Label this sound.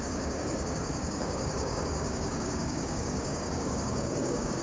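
insects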